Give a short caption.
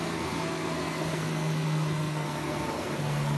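Mitsubishi Lancer Evolution X's turbocharged four-cylinder running on a chassis dynamometer, its pitch falling slowly in steps as engine and rollers wind down, with a high whine gliding down alongside.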